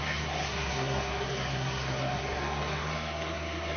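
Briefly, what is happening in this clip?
John Deere 2305 subcompact tractor's 24-horsepower three-cylinder diesel working hard under load, pulling a single 14-inch moldboard plow through garden soil.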